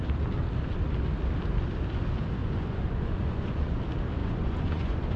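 Steady wind rushing over the microphone of a camera on a moving bicycle, along with the rumble of the bike rolling over a rough dirt track.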